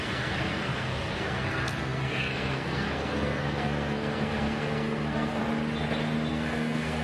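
A steady engine drone with outdoor noise, its low hum holding a fairly even pitch.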